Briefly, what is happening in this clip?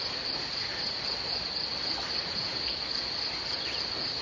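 Crickets chirping in a continuous high-pitched trill over a steady hiss, with scattered faint ticks.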